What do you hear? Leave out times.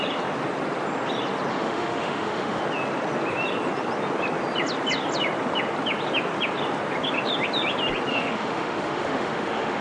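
Small birds chirping, many short high notes and quick trills, over a steady background hiss.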